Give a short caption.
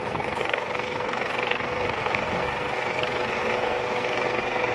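Eurocopter AS365 Dauphin helicopter hovering close by: its twin turbines and rotors running steadily, with a steady whine over the rotor noise.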